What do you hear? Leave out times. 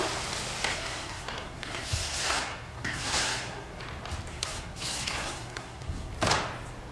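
Papers and envelopes rustling and sliding as they are sorted through by hand on a tabletop, in short, uneven bursts with a few soft taps.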